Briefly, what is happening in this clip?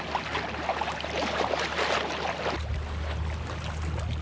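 Water splashing and sloshing around a sea kayak as it is paddled, with many quick splashes.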